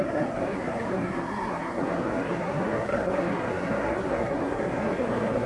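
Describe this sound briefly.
Steady roar of molten high-speed steel being tapped from an electric melting furnace into a ladle.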